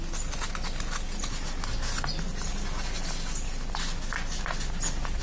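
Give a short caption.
A sheet of origami paper being folded and creased by hand: soft crinkling with scattered sharp clicks and ticks as the paper is pressed and bent. Late on there is a brief run of rapid, high-pitched chirps.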